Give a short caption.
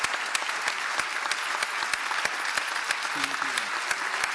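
Large audience applauding steadily in a hall, a dense continuous clatter of many hands clapping.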